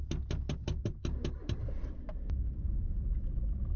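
A fast run of sharp even hits, about five a second, that stops a little under two seconds in. Then comes the steady low rumble of a car being driven, heard from inside the cabin.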